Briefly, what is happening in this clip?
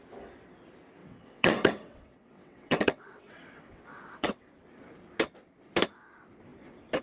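Wood-carving chisel being struck to drive it into the wood.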